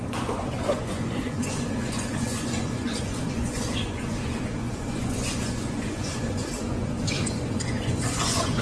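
Hands washing pieces of mangala fish in a pot of water: irregular soft splashing and dripping as the fish is rubbed and lifted.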